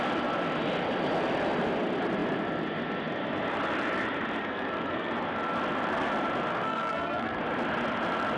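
F-35B Lightning II's single Pratt & Whitney F135 turbofan running at taxi power: a loud, steady rushing jet noise with a high whine held on one pitch, the whine growing a little stronger near the end.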